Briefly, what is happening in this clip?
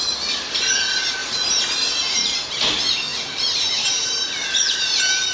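Dense chorus of many birds chirping over one another in quick falling notes.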